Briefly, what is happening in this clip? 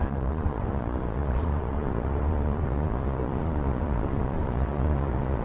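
Steady low rumble of road traffic crossing the concrete bridge overhead.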